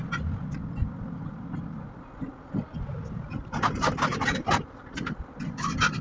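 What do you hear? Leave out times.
Graphite pencil scratching on paper in short strokes.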